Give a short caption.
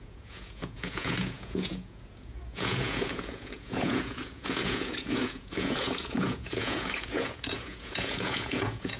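Hands squeezing, pressing and kneading slime, making dense wet crackling and popping with many sharp little clicks.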